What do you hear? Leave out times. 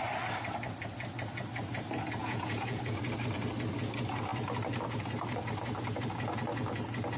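Motorized vibrating sieve for quartz sand running steadily: an engine drone under a fast, even rattle of the shaking steel screen decks, with a hiss of sand pouring off the trays.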